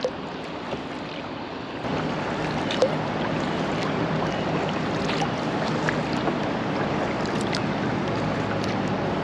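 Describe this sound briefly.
Water splashing and lapping around a sea kayak being paddled, with a few small clicks and drips.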